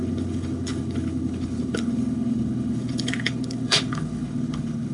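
Trading cards being handled: faint light clicks and rustles as cards are flipped through, with one sharp tap about four seconds in, over a steady low hum.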